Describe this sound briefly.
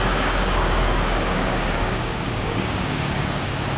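Airbus A320 jet engines running as the airliner rolls along the runway.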